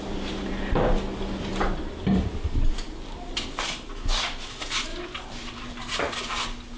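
Vegetable peeler scraping the skin off a green apple, with clinks and a few sharp knocks of utensils and dishes on a kitchen counter, the loudest about half a second in and around two seconds in.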